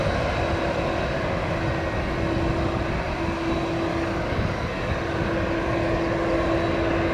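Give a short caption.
Boeing 767-300 jet engines running at taxi power as the airliner rolls past.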